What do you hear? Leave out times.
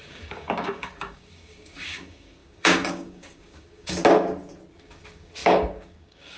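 A few soft knocks.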